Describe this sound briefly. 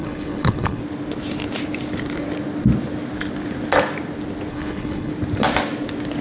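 Light clicks and taps from small plastic doll accessories (a dummy and bottle) being handled, about eight scattered through.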